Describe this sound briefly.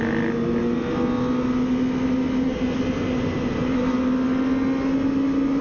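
Kawasaki ZX-25R's 250 cc inline-four running at high revs under way, heard from the rider's seat with wind rumble on the microphone.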